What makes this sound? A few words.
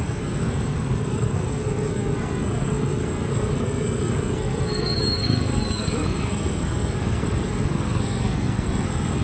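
ambient noise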